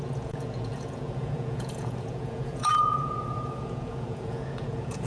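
A single clink of glass about two and a half seconds in, ringing on one clear tone for about a second as it fades, over a steady low hum; it is the sound of wine being poured into a glass.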